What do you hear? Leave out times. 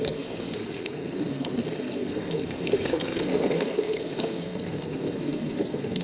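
Continuous bubbling and rushing water heard underwater, with no pauses.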